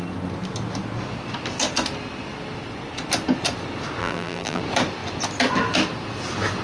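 Piano-key transport buttons of a Gradiente S96 cassette deck being pressed and released: a series of sharp mechanical clicks in small groups, the loudest near the end.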